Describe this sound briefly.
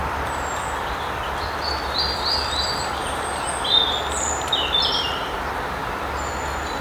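Small birds chirping in short high calls scattered throughout, over a steady background hiss of outdoor ambience.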